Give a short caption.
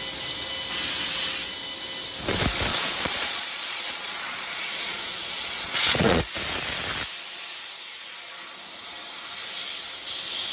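3 kW laser cutter cutting 3/16-inch hot-rolled steel with compressed-air assist: a steady hiss of air jetting from the cutting head.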